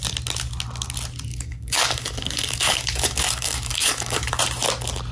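Shiny foil wrapper of a Panini Revolution basketball card pack crinkling and tearing as it is ripped open by hand, with sharper, louder rips about one and a half and three and a half seconds in.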